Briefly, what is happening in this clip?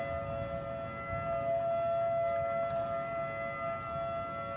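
Outdoor electromechanical civil defense sirens, chiefly a Federal Signal Model 5 and a Federal Signal Thunderbolt, sounding together at full speed in a steady blended wail of two held pitches.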